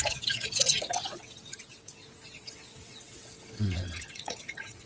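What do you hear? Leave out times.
Hands lathering shampoo into a wet Labrador puppy's coat: wet rubbing and dripping water.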